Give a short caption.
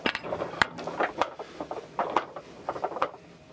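Hands handling tools and materials close to the microphone.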